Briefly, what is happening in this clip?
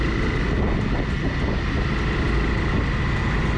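Honda CRF 250 Rally's single-cylinder engine running at a steady cruising speed, with heavy wind rumble on the microphone and a steady high whine.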